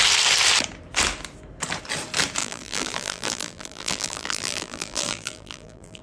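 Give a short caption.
Dry buckwheat rattling into a stainless steel pot as it is poured from a plastic bag, with crinkling of the bag and scattered clicks and knocks.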